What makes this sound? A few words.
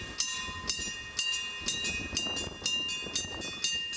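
crossing bell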